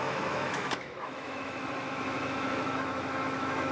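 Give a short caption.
LeBlond Regal 15"x30" gear-head engine lathe running under power, its geared headstock and spindle making a steady mechanical hum with several steady tones.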